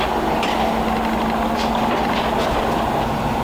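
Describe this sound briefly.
Steady background hum and noise.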